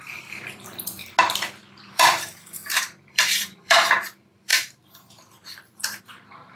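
A spoon knocking and clattering against a plate, about seven sharp knocks spread over several seconds, as cut jelly cubes are tapped off it into a steel pot of milk sharbat.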